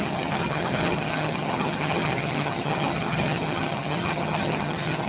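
Container train's flat wagons rolling past on the near track: a steady rumble of wheels on rails with a faint wheel squeal.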